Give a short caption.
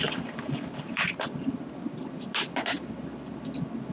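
Computer keyboard typing and mouse clicks.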